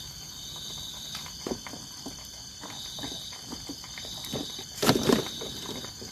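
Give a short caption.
Crickets and other night insects chirring steadily.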